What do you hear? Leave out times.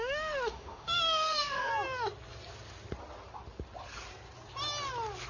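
Kitten meowing repeatedly, about five calls that bend and fall in pitch.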